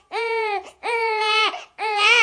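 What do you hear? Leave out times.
A baby crying hard and without letting up.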